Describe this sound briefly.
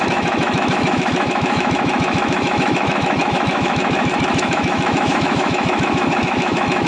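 Small outrigger fishing boat's engine running steadily with a fast, even putter.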